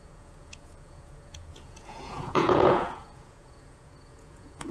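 Brief rustling with a few sharp clicks, about halfway through, as hands handle a small drone frame and its wires. Otherwise only a few faint ticks.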